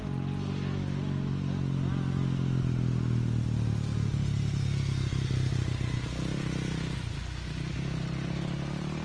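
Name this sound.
dirt bike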